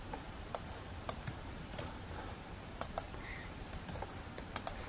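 Scattered clicks of a computer keyboard and mouse as code is selected and pasted into an editor: a few single clicks, then two quick pairs of clicks.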